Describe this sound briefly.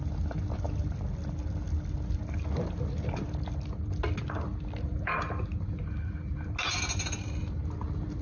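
Fish soup simmering in a metal pot with a steady low bubbling, while a metal ladle stirs it and knocks against the pot a few times.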